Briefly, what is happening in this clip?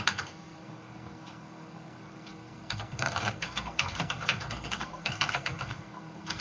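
Computer keyboard keys clicking as code is typed.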